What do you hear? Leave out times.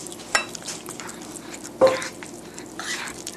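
Sphynx cat eating wet cat food off a plate close to the microphone, chewing and licking with wet smacking.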